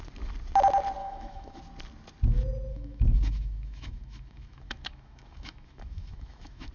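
Experimental electroacoustic sound collage. About half a second in, a short ringing tone fades away. Two heavy low thuds follow, with a low rumble after them, and sparse clicks run throughout.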